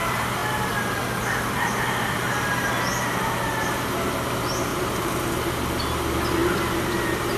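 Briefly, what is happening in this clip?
Steady rush of flowing river water, with small birds chirping in short high notes throughout.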